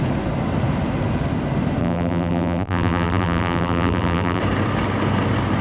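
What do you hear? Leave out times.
Road noise inside a moving bus: a steady low rumble of engine and tyres.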